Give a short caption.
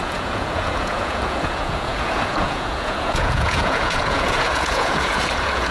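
Water rushing and lapping steadily, with wind on the microphone.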